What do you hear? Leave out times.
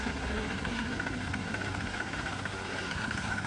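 Bajaj auto-rickshaw engine idling close by: a steady running hum with a fast, even ticking pulse over it.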